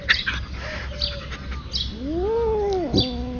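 A kitten gives one drawn-out meow that rises and falls in pitch, starting about one and a half seconds in, with faint short bird chirps in the background.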